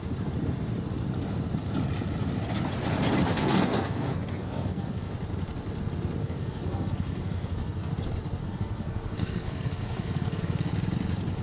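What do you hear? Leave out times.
Motorcycle engine running steadily at low speed over a rough dirt road, heard from the rider's own bike.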